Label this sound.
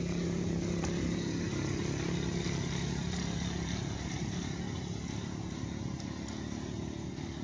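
vehicle engine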